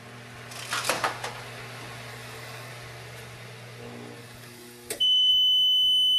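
Broaster Instant Burger cooking a patty: a low steady hum with a burst of hissing about a second in that slowly fades. Near the end the hum stops and a loud, steady high-pitched beep starts: the machine's automatic shut-off signalling that the cook cycle is done.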